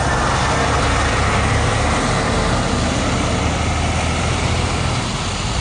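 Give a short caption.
Heavy diesel tow trucks (wreckers, a rotator and a rollback) driving slowly past one after another, their engines running with a steady low rumble.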